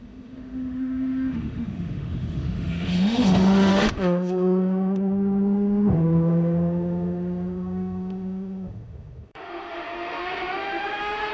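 Race car engine at high revs. Its pitch climbs to a sharp break about three and a half seconds in, then holds a high, steady note with a shift about five and a half seconds in. It cuts off abruptly near the end, leaving a quieter outdoor background with a faint engine hum.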